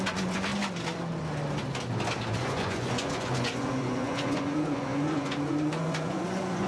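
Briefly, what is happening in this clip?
Rally car engine heard from inside the cabin, revving hard and falling back repeatedly through gear changes and braking for corners on a gravel stage. Gravel and stones rattle and clatter against the car throughout.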